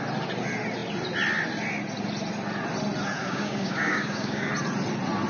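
Birds calling: a run of short, repeated calls, about two a second, some close together.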